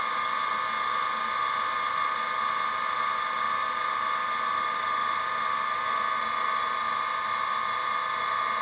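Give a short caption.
Sieg SX2P mini mill spindle running with a steady whine while a 2.65 mm drill bit drills a brass crosshead.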